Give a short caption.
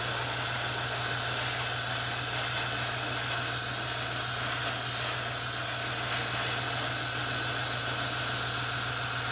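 Gravity-feed airbrush spraying thinned paint, a steady unbroken hiss of air at just under 30 psi.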